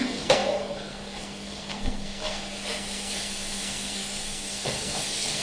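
A few soft knocks and clicks over a steady low hum, as an apartment's wooden front door is handled.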